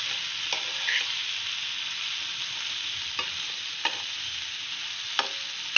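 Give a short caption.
Chopped okra sizzling as it fries in oil in a nonstick kadai.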